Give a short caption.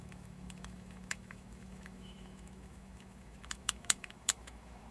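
Prairie dogs chewing chickpeas held in their paws.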